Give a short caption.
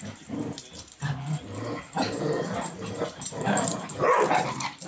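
Dogs play-fighting.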